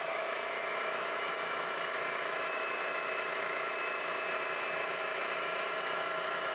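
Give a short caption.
Bridgeport Series 1 variable-speed milling machine switched on with a click.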